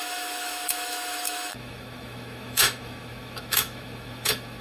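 A few sharp, separate metal clicks and taps as tools and parts are handled at the cast-iron transaxle case, the loudest about three seconds in. The steady background hum changes abruptly a little under two seconds in.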